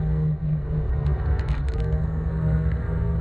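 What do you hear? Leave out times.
1989 Honda Civic ED7's four-cylinder engine heard from inside the cabin, running hard at high revs on track.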